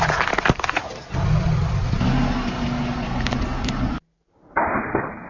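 A car tyre rolling slowly over objects, with the car's engine running low underneath: crackling and one sharp, loud crack about half a second in as a plastic soda bottle gives way, then steady crunching. After a short silent cut, a sudden burst with a spray of liquid from under the tyre, fading off.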